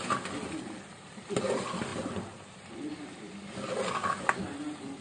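Steel spoon stirring and scraping chicken korma with potatoes in an aluminium pot as it fries at the bhunai stage, the oil already separated, with sizzling and a few sharp clinks of the spoon against the pot.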